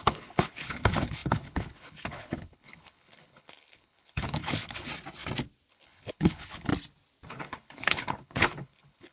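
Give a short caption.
Irregular bursts of knocks, thuds and handling noise as items are moved about in a cupboard and the camera is carried close by.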